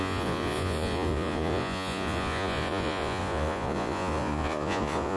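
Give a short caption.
Caterpillar excavator's diesel engine running under working load as it digs and swings, its pitch rising and falling with the throttle.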